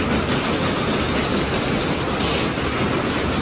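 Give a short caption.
Belanger Cube car wash gantry's rotating wrap-around brushes scrubbing the rear of an SUV: a steady, dense swishing and slapping of brush strips on the wet car with the machine running.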